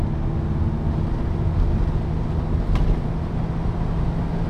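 Steady low rumble of a car's engine and road noise heard from inside the cabin while it drives. It cuts off suddenly near the end.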